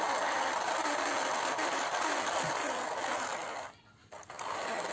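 Battery-powered plastic toy excavator whirring steadily as its small electric motor and gears run; it cuts out briefly about four seconds in, then starts again.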